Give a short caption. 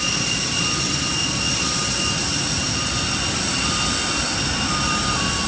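Steady jet turbine whine over a low rumble, with several high steady tones. A faint beeping repeats at two alternating pitches.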